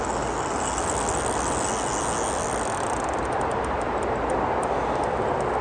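Carp reel clicking in sharp, irregularly spaced ticks from about halfway through while a hooked carp is being played, over a steady hiss of outdoor wind noise. A high, thin buzz runs for a couple of seconds before the clicks.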